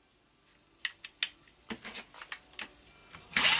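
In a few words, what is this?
cordless drill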